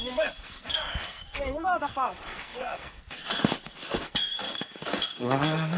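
Short wordless vocal calls from the hikers, rising and falling in pitch, in a few quick bursts. Scattered sharp steps and knocks come from boots on wet, packed snow.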